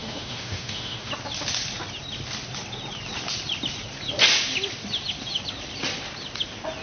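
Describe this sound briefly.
Chickens clucking and calling among many sharp clicks and scuffling sounds.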